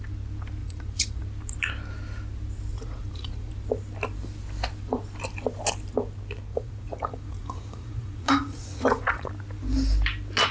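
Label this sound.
chewing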